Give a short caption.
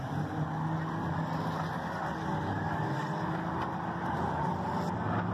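Several race cars' engines running hard on a short oval, with tires skidding on the asphalt.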